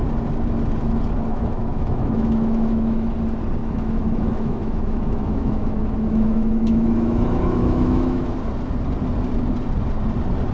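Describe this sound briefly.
Race car engine running hard at track speed, its pitch climbing under acceleration, dropping at gear changes or braking a few times.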